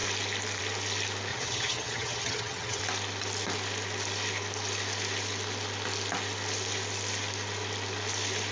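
Chopped onions and green chillies sizzling steadily as they fry in hot oil in a wok, stirred with a spatula that knocks lightly against the pan a couple of times.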